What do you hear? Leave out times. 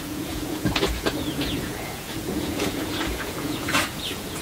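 Soft knocks of split firewood being stood upright in a small fire pit, with birds chirping around.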